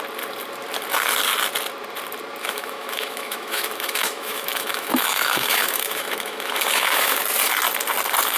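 Clear plastic shrink-wrap on a brick of firecrackers crinkling and tearing as fingers pick at it and peel it open, in irregular rustles and crackles.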